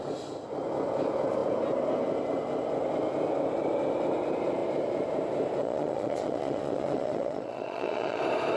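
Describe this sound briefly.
Radio-controlled model construction machines running.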